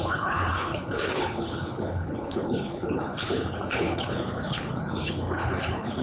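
A person eating rice porridge with a metal spoon from a ceramic bowl: soft chewing and mouth sounds, with sharp spoon clicks against the bowl, the loudest about one and a half seconds in.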